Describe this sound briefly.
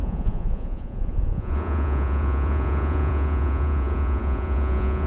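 Road rumble inside a moving truck cab.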